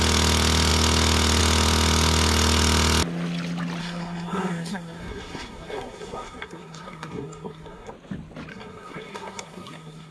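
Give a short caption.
Small petrol outboard motor running steadily.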